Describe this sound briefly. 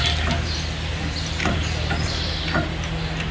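Light metal clicks and clinks, scattered unevenly, from a lifting chain being handled on a car engine hoist, over a steady low hum.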